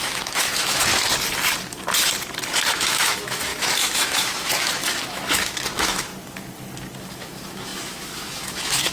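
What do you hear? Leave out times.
Cucumber being shaved into thin ribbons on a plastic mandoline slicer.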